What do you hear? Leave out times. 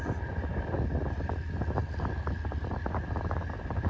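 Wind buffeting the microphone in irregular gusts over a steady low engine rumble.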